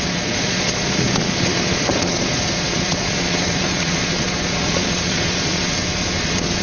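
Steady hiss of old camcorder videotape audio, with a low steady hum under it and a few faint ticks.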